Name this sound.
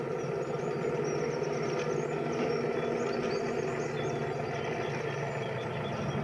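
locomotive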